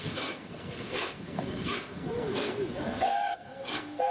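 Three-cylinder Peppercorn A1 steam locomotive 60163 Tornado pulling slowly past, its exhaust beating in regular hissing chuffs with steam hissing between them. A couple of short pitched tones sound near the end.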